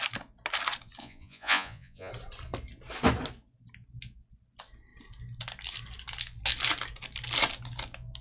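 Foil wrappers of Panini Hoops Premium Stock basketball card packs crinkling and tearing as the packs are ripped open and the cards slid out. The sound comes in irregular bursts, with a brief lull about four seconds in.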